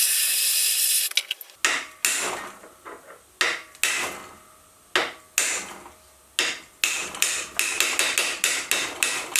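Small butane blowtorch hissing steadily, cutting off about a second in. Then comes an irregular run of about twenty sharp metal clicks and knocks as the steel arbor is worked loose and pushed out of the steel ring, the heat having softened the super glue that held it.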